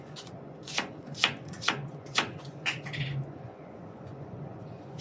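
Kitchen knife slicing shallots on a plastic cutting board: sharp taps of the blade striking the board, about two a second for the first three seconds, then a pause and one more tap near the end.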